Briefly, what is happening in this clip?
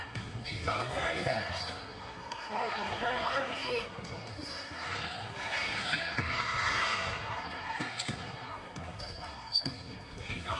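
A basketball bouncing on a hardwood gym court during live play, with players and spectators calling out across a large, reverberant gym.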